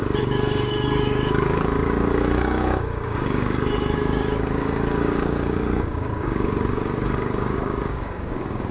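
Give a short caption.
Royal Enfield Bullet motorcycle's single-cylinder engine running, its pitch rising and falling a few times.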